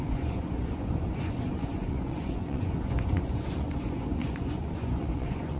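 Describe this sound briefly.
Facial massage roller's nubbed plastic wheels rubbing over a cat's fur in repeated strokes: a faint, steady scratchy rubbing.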